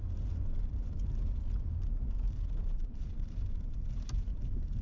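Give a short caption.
Volvo 740 GL driving: a steady low engine and road rumble.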